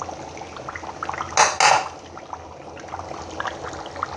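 Tomato-based shito sauce bubbling in an aluminium pot, with two sharp metal clinks about one and a half seconds in.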